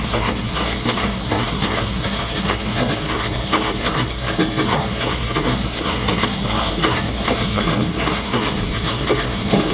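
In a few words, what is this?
cat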